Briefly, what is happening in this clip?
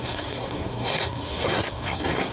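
A spade digging in dry garden soil to widen a planting hole: faint, irregular crunches and scrapes as the blade is driven in and soil is levered out, with a few sharper strikes along the way.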